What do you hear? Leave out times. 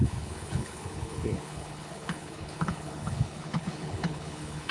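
Scattered light clicks and knocks of hands gripping and twisting the plastic housing of a jacuzzi blower as it is taken apart, over a steady low hum.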